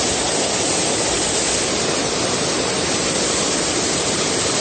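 Shallow river rapids rushing over rocks: a steady, even rush of water.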